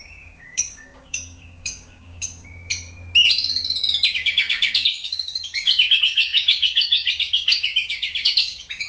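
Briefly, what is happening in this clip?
White-rumped shama singing loudly in separate phrases of falling, bending whistles.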